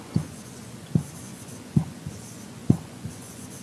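Marker writing on a whiteboard on a stand: a run of five low knocks a little under a second apart, each louder than the last, as the pen strokes strike the board, with faint scratching between them.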